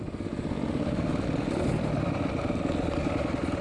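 Dirt bike engine running under throttle while riding along a dirt trail. Its sound dips briefly at the start, then builds over about a second and holds steady.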